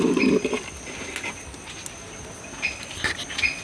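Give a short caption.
Thick mashed-banana batter being stirred with a spoon in a clay pot.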